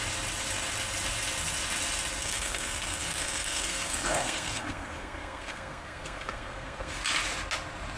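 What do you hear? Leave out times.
Stick arc welding on a tricycle sidecar's steel frame with a small inverter welder.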